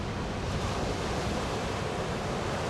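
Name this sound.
ocean waves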